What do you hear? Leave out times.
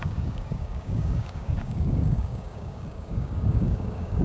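Wind buffeting the microphone in uneven gusts, over the faint hum of a small electric RC airplane's motor and propeller flying at a distance.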